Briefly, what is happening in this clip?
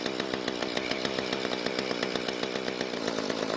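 Mantis mini tiller's small gas engine running steadily with its tines spinning, kept going only on heavy choke because it is running lean and starved of fuel.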